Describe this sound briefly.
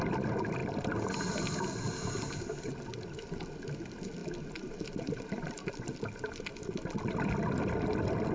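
Scuba diver breathing through a regulator underwater.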